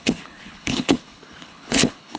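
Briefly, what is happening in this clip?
Knife chopping through vegetables.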